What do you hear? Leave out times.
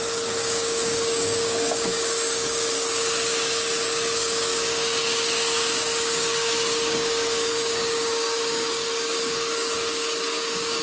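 Shop vac running steadily, a rushing of air over a constant motor whine, as its hose nozzle sucks German cockroaches and debris off a kitchen cabinet shelf.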